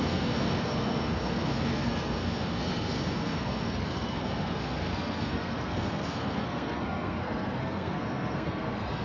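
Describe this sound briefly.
Amtrak Capitol Corridor passenger train with its EMD F59PHI diesel locomotive rumbling away after passing. The noise slowly fades, with a faint high steady tone above it.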